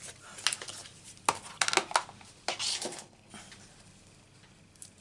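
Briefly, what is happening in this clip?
Card stock and a strip of foam adhesive dimensionals being handled on a craft mat: scattered rustling, crinkling and small clicks.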